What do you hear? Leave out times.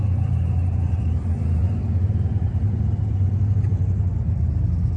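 Fox-body Ford Mustang engine idling nearby: a loud, steady low rumble.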